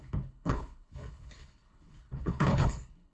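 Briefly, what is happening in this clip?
Hard plastic engine cover of a Sea-Doo personal watercraft being pressed and worked down onto the hull: a series of irregular clunks and knocks.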